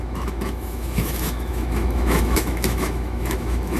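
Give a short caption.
A small knife scraping and slicing through packing tape on a cardboard box: a run of faint, irregular scratchy ticks and scrapes.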